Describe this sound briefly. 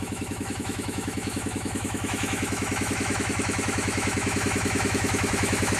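Concrete-block (batako) press running on its electric vibrator motor: a steady, fast-pulsing machine hum.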